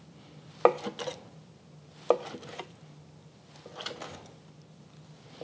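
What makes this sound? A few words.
knife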